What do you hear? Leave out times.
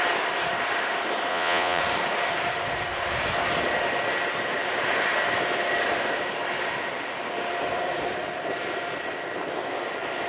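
Turbofan engines of an Ilyushin Il-76 freighter running as it taxis.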